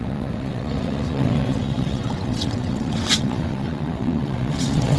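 Water trickling and splashing off a wet cast net as it is hauled out of shallow water, with one sharper splash about three seconds in, over steady background noise.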